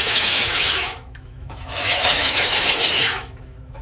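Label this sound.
spray foam can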